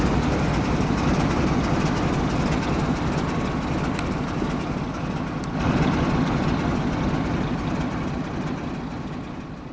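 A train running on the rails with a steady low noise, two light clicks about three and a half and five and a half seconds in; the sound fades out near the end.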